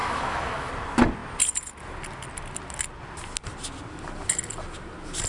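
A car door shuts with a thump about a second in, then a bunch of keys jangles in short, bright jingles as the person walks off.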